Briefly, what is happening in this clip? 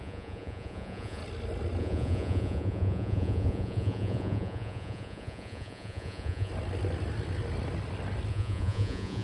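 Diesel tractor engines running as the tractors drive along a road, a steady low engine note that swells and dips in level, changing abruptly a few times.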